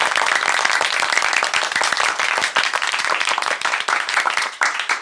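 Audience applauding: many people clapping at once in a dense, even patter, which eases slightly and then cuts off suddenly at the end.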